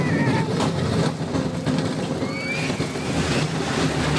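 Wild Mouse roller coaster car running along its steel track: a steady rumble and rush of noise as the ride moves, with faint high wavering squeals about two and a half seconds in.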